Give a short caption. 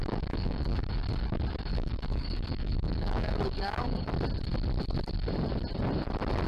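Wind buffeting the microphone over breaking surf: a loud, steady, low rumble that overloads the recording.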